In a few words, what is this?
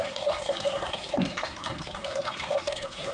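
pouring liquid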